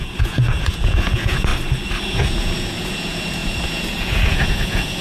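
Steady high whine and rumble of a parked jet airliner on the apron, with a run of knocks and bumps from the camera being handled while walking in the first two seconds.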